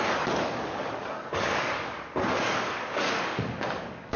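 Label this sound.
fireworks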